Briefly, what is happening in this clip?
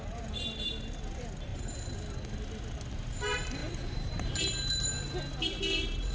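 Busy street traffic.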